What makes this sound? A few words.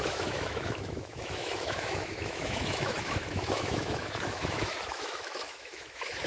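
wind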